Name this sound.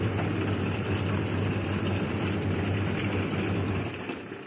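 washing machine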